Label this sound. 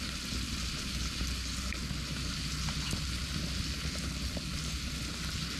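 campfire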